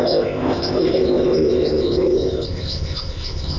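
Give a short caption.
Field ambience of the bush.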